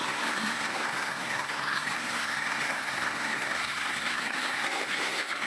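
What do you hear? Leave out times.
Farm tractor engine running while its front loader lifts and places a scrap car.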